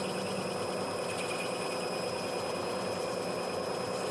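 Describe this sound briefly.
Vertical milling machine running a boring head through the welded-up big-end bore of an aluminium connecting rod, a steady machine hum and whine of the final boring pass.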